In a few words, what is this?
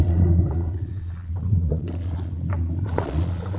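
cricket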